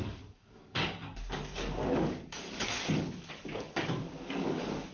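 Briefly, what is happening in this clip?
Metal parts of a scissor lift being lifted out of a plywood shipping crate and set down on a tiled floor: an irregular series of clunks and knocks, with plastic wrapping being handled.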